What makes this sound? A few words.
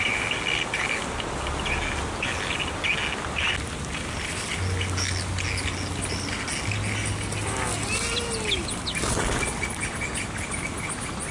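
bird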